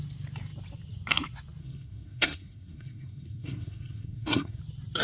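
Puppies play-fighting, letting out short, sharp yaps and grunts, about five scattered through, over a steady low hum.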